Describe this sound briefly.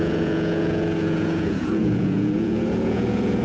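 Detroit Diesel two-stroke V-engine generator set running at a steady speed with a high whine above the engine note.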